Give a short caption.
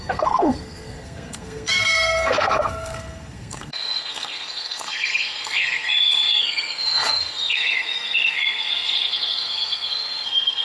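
Animal and bird calls.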